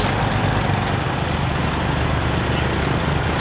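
Heavy truck's diesel engine running steadily, a constant low drone with no change in pitch or level.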